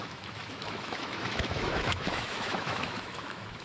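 Sea water washing and sloshing with wind noise on the microphone, and a couple of brief knocks about halfway through.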